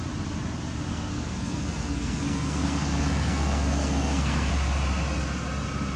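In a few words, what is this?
vehicle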